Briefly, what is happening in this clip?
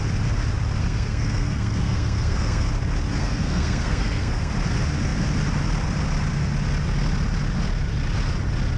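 Honda VFR800's V4 engine running steadily at road speed under heavy wind rush on the microphone.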